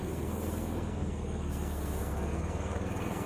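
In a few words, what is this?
vehicle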